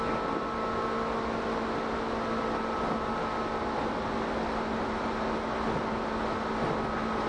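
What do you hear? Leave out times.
Tobu 10000 series electric train heard from inside motor car MoHa 15602: its traction motors and gears give a steady whine of several held tones over the rumble of wheels on rail, running at an even speed.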